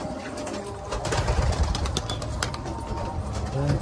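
Domestic pigeons cooing, with a few short clicks scattered through.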